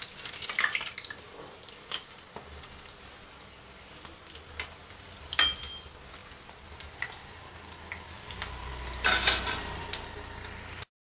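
Lauki kofte (bottle-gourd fritters) deep-frying in hot mustard oil in an iron kadhai, a steady sizzle, with a slotted steel spoon clinking and scraping against the pan a few times, most loudly near the end. The sound drops out briefly just before the end.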